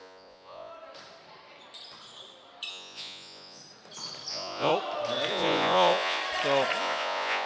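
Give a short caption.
Volleyball being served and played, with a few sharp ball hits.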